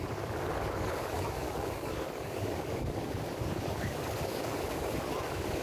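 Wind buffeting the phone's microphone in a low, fluttering rumble over the steady wash of surf breaking on the beach.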